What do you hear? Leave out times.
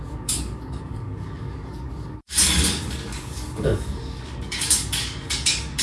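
Light clicks, taps and knocks of white metal bed-frame rails being handled and fitted together by hand.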